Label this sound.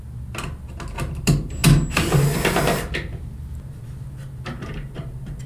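cordless drill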